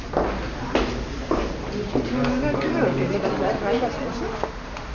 ARTO, Hamm, Germany - Rundgang durchs Lutherviertel (4)
We are joining here a guided tour through the city’s art and artists’ quartiers, the “Martin-Luther Viertel” in Hamm. Chairman Werner Reumke leads members of the area’s support associations (“Förderverein des Martin-Luther-Viertels”) through the neighborhood. Only two weeks to go till the big annual Arts-Festival “La Fete”…
Wir folgen hier einer ausserordentlichen Stadtführung durch das Martin-Luther-Viertel, das Kunst und Künstlerviertel der Stadt. Werner Reumke, Vorsitzender des Fördervereins begeht das Quatier zusammen mit Vereinsmitgliedern. Nur noch zwei Wochen bis zum grossen jährlichen Kunst- und Kulturfest “La Fete”…
recordings are archived at:
18 August 2014, 19:31